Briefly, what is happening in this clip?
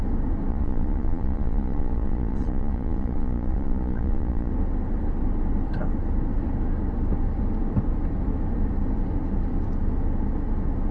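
Steady road and engine noise from inside a moving car's cabin.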